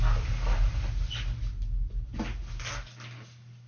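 Large cardboard box being shifted and dragged on the floor: a low rumble with several knocks and scrapes, the rumble stopping suddenly about three seconds in.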